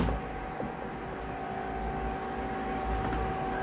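A dry-erase marker writing on a whiteboard, faint against a quiet room with a steady hum, with one short tap just after the start.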